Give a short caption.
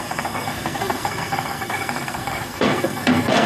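Metal knocks and clinks of a stainless-steel saucepan and utensils being handled on the cooker.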